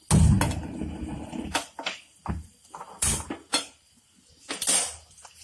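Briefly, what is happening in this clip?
Steel ladle scraping and clinking against a metal wok as shallots sauté in butter, with a faint sizzle of frying underneath.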